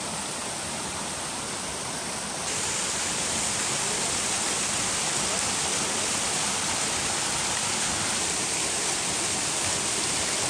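Waterfall: a steady rush of falling water splashing into a pool, getting a little louder about two seconds in.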